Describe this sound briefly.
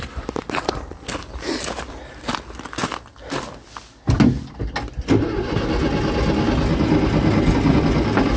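VW T2 Bay camper's air-cooled flat-four engine, started with a temporary wire run to the distributor.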